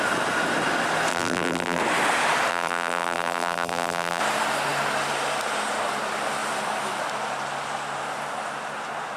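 Bombardier Flexity Outlook low-floor streetcar rolling past on its rails and away down the street, with road traffic going by. The sound slowly fades over the last few seconds.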